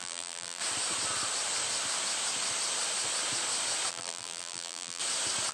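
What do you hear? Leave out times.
Steady rush of water pouring into a polar bear's pool.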